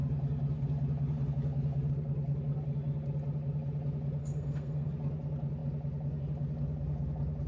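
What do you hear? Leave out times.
A boat engine running steadily with a low, even hum.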